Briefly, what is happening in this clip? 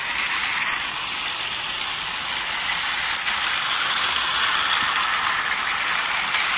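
Several battery-powered Thomas & Friends toy trains running on plastic track, their motors and wheels making a steady whirring rattle that stays even throughout.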